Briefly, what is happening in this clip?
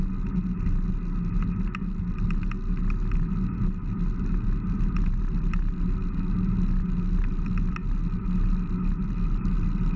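Steady rumble of wind and tyre-on-asphalt vibration picked up by a camera mounted on the handlebars of a Fuji road bike riding along a street, with a few small clicks now and then.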